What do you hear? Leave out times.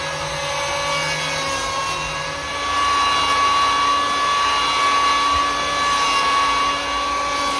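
Corded electric hand power planer cutting a spruce oar shaft down to eight sides.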